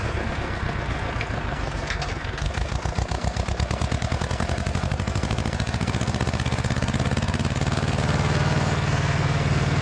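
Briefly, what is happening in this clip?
Ursus C-335 tractor's two-cylinder diesel engine running well.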